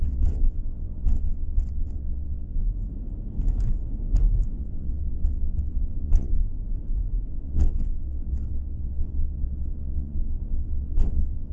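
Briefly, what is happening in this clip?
Steady low road and engine rumble heard from inside a moving car's cabin, with frequent light, irregular clicks and rattles.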